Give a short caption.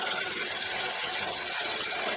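A turning gouge cutting into an end-grain wood blank spinning on a Record Power CL4 lathe.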